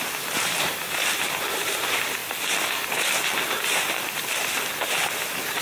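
Footsteps through long dry grass: soft, irregular rustling steps.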